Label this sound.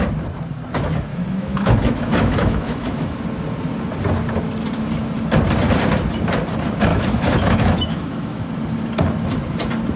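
garbage truck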